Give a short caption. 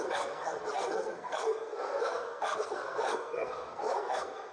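Several kennelled dogs barking over one another in rapid, overlapping barks.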